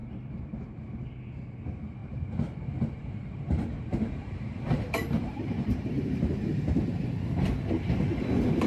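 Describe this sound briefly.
Red double-deck regional train, a Twindexx, rolling past close by over the points. It makes a steady low rumble.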